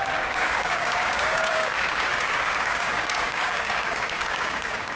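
An arena audience applauding steadily.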